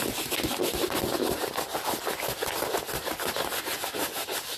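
Diamond painting canvas crinkling as it is rolled back up by hand: a faint, dense run of small crackles that tails off toward the end.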